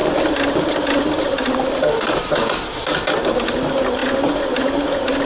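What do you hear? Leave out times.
Bernina 570 sewing machine stitching steadily at free-motion speed, a faint even hum.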